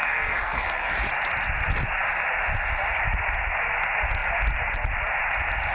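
Portable ham radio receiver on HF single sideband giving out steady band-noise hiss. A very weak, fading station lies buried under the static.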